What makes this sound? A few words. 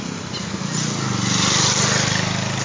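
vehicle engine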